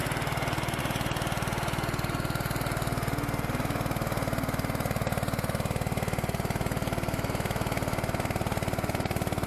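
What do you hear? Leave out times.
Xingtai 120 compact tractor's single-cylinder diesel engine running steadily under load, driving a home-built belt-driven rotary mower deck through long grass.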